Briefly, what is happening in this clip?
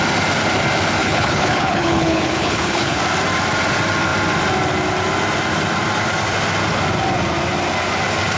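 Tractor diesel engine working steadily under load while pulling an FAE CH-45 strip-tillage implement through a sugarcane field; its pitch sags and recovers gently as the load changes.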